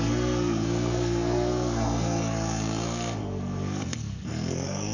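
Can-Am ATV engine revving hard while it ploughs through swamp mud. The revs hold high, drop sharply a little after four seconds in, then climb back up.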